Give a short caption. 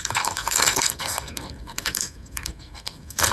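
Foil wrapper of an Upper Deck Artifacts hockey card pack being torn open by hand and crinkling.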